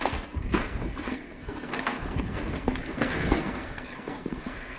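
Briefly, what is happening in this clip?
Mountain bike rolling fast over a rocky dirt trail: tyres crunching on grit and stone, the frame and parts rattling and clunking over rocks. A low wind rumble sits on the microphone throughout.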